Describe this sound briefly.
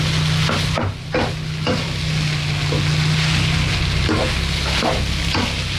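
Rice frying in a wok, sizzling steadily while a wooden spatula stirs and tosses it, the spatula knocking and scraping against the pan again and again.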